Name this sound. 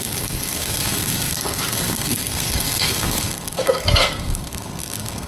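fire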